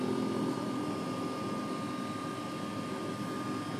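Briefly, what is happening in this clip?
Floatplane engine and propeller running steadily.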